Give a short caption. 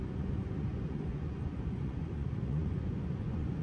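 Steady low rumble inside the cockpit of an Airbus A320 taxiing.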